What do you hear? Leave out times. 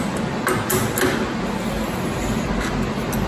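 A handful of light, irregularly spaced metallic clicks as an adjustable wrench is seated on and turned with an MT3 Morse taper reamer, hand-reaming the worn taper of a lathe tailstock.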